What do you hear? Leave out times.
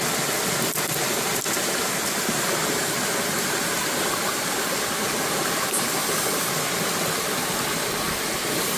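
Steady rushing of a rocky forest stream flowing over small rapids.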